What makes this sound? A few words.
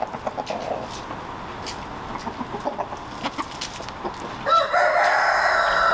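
rooster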